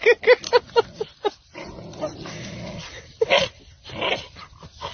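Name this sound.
dog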